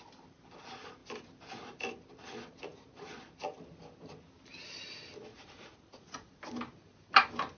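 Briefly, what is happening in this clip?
Tailstock of a Parkside benchtop wood lathe being wound in by hand and tightened against a piece of wood: quiet rubbing and scraping of metal on metal and wood.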